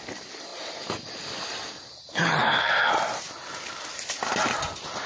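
A person's long, breathy exhale, starting suddenly about halfway through and fading over about a second, with faint rustling and small clicks before and after it.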